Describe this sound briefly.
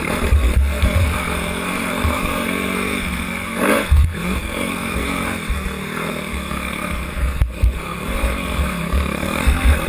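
Dirt bike engine revving up and down as the bike is ridden over rough trail, with knocks and clatter from the bike over bumps and low rumbling on the bike-mounted camera's microphone.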